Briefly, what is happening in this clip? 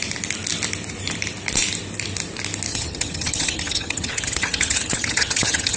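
Mustard seeds, urad dal and cumin seeds frying in hot oil in a small tempering pan on a gas burner.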